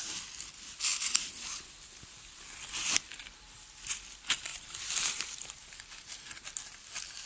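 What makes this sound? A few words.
forest litter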